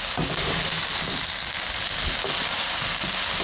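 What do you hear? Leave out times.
Stir-fry sizzling in a nonstick pan with a steady hiss, while two wooden utensils toss the chicken and vegetables, giving a few short knocks of wood against the pan.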